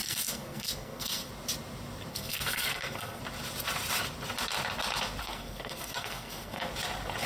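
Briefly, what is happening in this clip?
Stiff kraft paper being folded by hand: rustling and crinkling with many crisp clicks as flaps are lifted and creases pressed.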